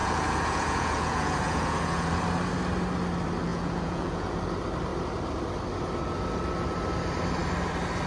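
Diesel engine of an older red front-loader tractor running steadily while it carries round hay bales on its bale grabber.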